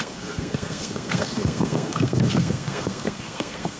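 Irregular, scattered knocks and thumps in a large room, with a denser cluster a little past the middle, and faint voices underneath.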